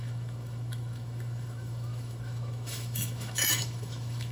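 A metal fork set down onto a plate: one brief, sharp clink about three and a half seconds in, just after a faint scrape.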